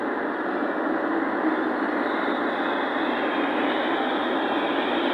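Steady noise from a vehicle on the move, an even rush of engine and road sound with no separate events.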